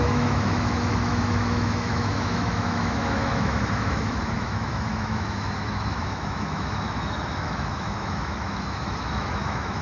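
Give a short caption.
Engine of a passing vehicle at some distance.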